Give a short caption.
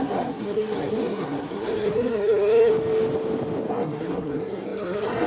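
Jet engine roar from an Airbus A320neo's CFM LEAP-1A turbofans at takeoff power as the airliner climbs away, a broad rushing noise carrying a steady droning tone.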